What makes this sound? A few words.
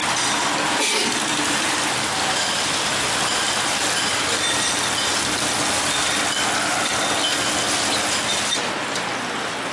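car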